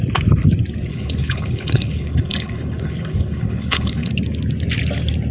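Shallow muddy water sloshing and trickling, broken by a few short sharp splashes, the loudest cluster about half a second in. A low steady rumble runs underneath.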